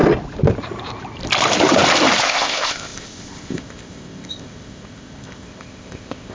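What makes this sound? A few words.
fish splash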